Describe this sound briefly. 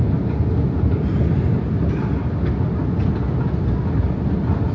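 Escalator running, heard from on its steps: a steady low mechanical rumble with a light clatter of many small clicks.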